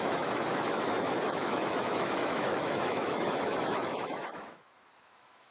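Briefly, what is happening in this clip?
Steady rush of wind on the microphone and rolling road noise on asphalt while moving with an electric unicycle.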